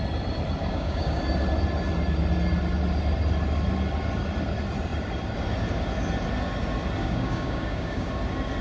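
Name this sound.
diesel locomotive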